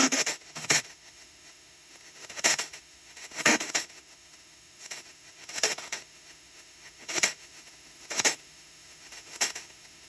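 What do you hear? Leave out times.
SB7-type ghost box (P-SB7T spirit box) sweeping the FM band, played through a DAS-ANC noise-gate filter and speaker.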